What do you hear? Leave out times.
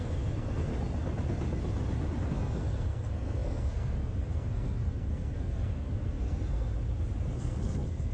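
Norfolk Southern freight train passing close by.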